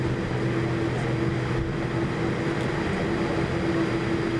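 Steady drone of a Boeing 787 Dreamliner's engines at taxi power, heard inside the passenger cabin, with a constant low hum and no change in pitch or loudness.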